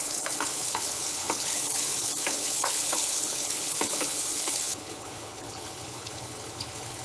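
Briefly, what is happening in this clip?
Sharp clicks and taps of eggshell against a small glass bowl as eggs are cracked and separated.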